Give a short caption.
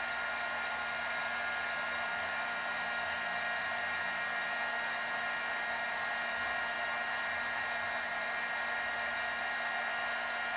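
Electric heat gun running steadily: an even blowing whir with a constant whine.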